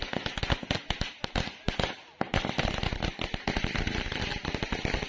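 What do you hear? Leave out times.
A chain of firecrackers going off in a rapid, continuous run of sharp pops.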